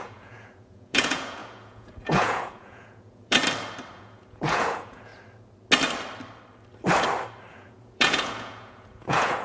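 A set of explosive barbell dead rows: sharp, hard breaths and the loaded bar moving on each pull and lowering, about one sound every 1.2 seconds in a steady rhythm, each trailing off quickly.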